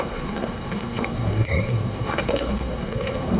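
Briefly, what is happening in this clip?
A person biting into and chewing a soft bread bun close to the microphone: scattered small wet smacks and clicks of the mouth.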